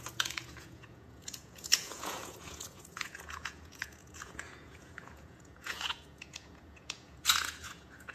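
Small clear plastic bag crinkling and rustling as it is handled, with scattered small clicks and crackles; louder crinkles about one and a half seconds in and twice near the end.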